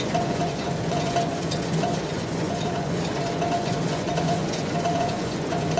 Pennygillam Industrial Estate, Launceston, Cornwall, UK - Wool being rubbed between boards at the end of the carding process, to prepare a top, ready to spin
This is the sound of wool being prepared for wool-spinning at the Natural Fibre Company. Unlike the worsted-spun yarns, wool-spun yarns are prepared by being carded before being spun. At the end of the massive carding machine, the wool is divided into small sections and then rubbed between boards to produce fine tops. These tops will then be spun and plied to create lovely, bouncy, woollen-spun yarns.